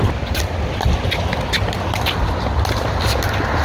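A pickleball rally: a series of sharp pops from paddles striking the plastic ball and the ball bouncing on the hard court, the loudest about a second apart.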